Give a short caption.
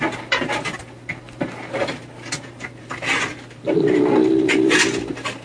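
Feral cat growling low in an angry rumble while a thick leather glove strokes its back, with short hisses and the rustle of the glove on its fur.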